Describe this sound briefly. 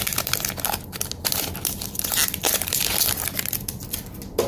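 Foil wrapper of a Magic: The Gathering booster pack crinkling and crackling as it is torn open by hand.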